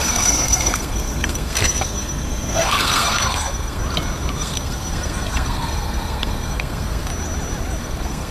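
Electric motor and drivetrain of an Axial Dingo radio-controlled scale crawler whining, rising and falling in pitch once as it speeds up and slows about two and a half seconds in. A sharp click comes about one and a half seconds in, over a steady high-pitched whine.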